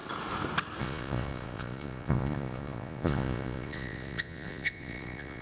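Badminton rally: rackets strike the shuttlecock in sharp cracks about a second apart, with players' shoes squeaking and thudding on the court floor between the hits.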